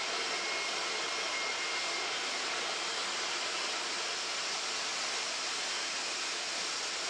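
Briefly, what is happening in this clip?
Steam locomotive blowing steam from its open cylinder drain cocks as it moves slowly off shed.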